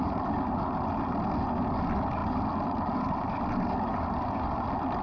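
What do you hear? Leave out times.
Steady rushing wind and motion noise on the microphone of a camera carried by a runner.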